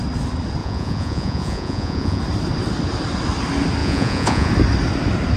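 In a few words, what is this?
vehicle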